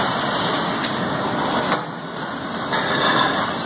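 Parking-garage barrier gate and its motor-driven gear running steadily as the system cycles, with the barrier arm swinging down near the end.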